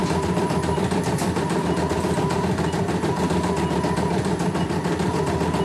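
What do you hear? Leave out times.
CNY E900 computerised embroidery machine stitching a design: a steady, rapid needle clatter over a steady motor hum.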